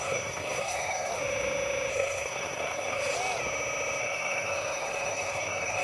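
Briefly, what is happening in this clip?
Hydraulic pump of an RC4WD 1/12-scale Earth Digger 4200XL excavator whining steadily while the arm and bucket dig.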